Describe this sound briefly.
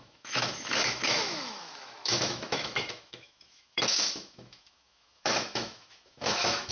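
Cordless power driver with a 5 mm Allen socket running in about ten short bursts, some winding down in pitch, backing out the bolts of a 09A automatic transmission's oil pump.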